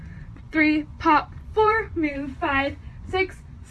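A young woman's voice calling out short separate words in a small room, a string of counts spaced about half a second apart as she dances.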